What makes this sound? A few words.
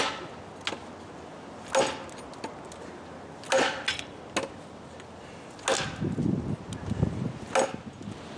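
machete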